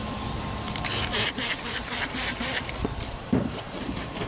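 Trigger spray bottle squirting overspray-removal product onto a truck's painted fender in a quick run of short hissing spurts, then a single sharp knock about three and a half seconds in.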